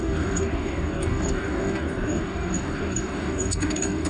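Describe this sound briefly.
Steady ride noise from a moving bike: low wind and road rumble.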